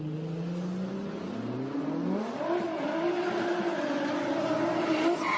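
A car engine revving hard, its pitch climbing over the first couple of seconds and then held high and steady as the car spins its tyres in a burnout; the tyres begin to squeal near the end.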